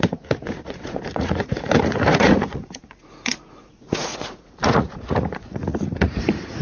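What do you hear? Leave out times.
Scissors cutting open the top of a large bag of dry cat food.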